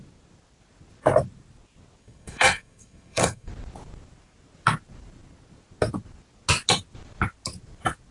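Scattered single clicks of a computer mouse, about ten spread irregularly over several seconds, with quiet between them.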